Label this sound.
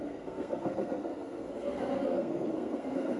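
passing train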